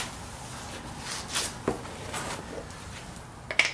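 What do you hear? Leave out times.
A few short rustles and light knocks of someone moving and handling things.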